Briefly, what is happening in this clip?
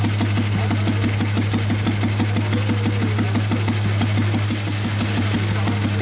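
Old stationary farm engine running steadily.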